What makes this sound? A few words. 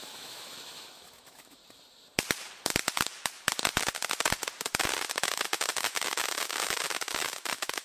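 firework fountain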